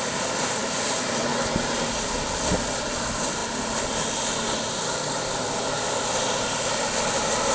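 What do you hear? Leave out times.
Jet ski engine running steadily at high revs, pumping water through the hose to hold a flyboard rider aloft, with the rush of the water jets.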